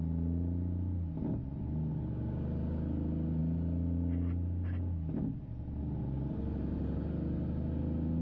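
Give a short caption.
Straight-piped Cummins diesel of a Kenworth C500 winch truck pulling up through the gears.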